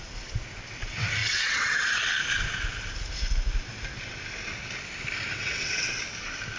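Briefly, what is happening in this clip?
Skis scraping and swishing over packed, groomed snow during a descent.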